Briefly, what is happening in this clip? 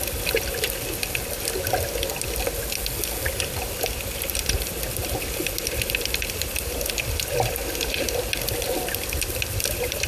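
Underwater sound through an action camera's waterproof housing: a steady low rumble of moving water with constant faint clicking and crackling, a few clicks louder than the rest.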